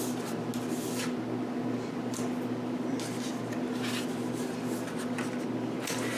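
Cardstock envelope rustling and rubbing lightly as it is lifted and handled, with one sharper tap near the end, over a steady low hum.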